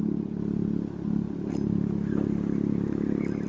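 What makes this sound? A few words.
engine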